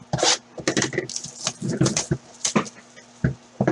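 Hands handling and tearing open a sealed trading-card hobby box: irregular crinkling and rustling of its wrapping and cardboard, with short sharp snaps.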